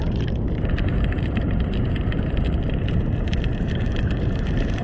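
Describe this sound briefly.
Steady low rushing of water and current heard through an underwater camera while diving.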